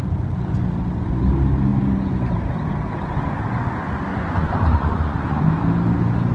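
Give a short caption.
Road traffic on a city street: car engines and tyre noise.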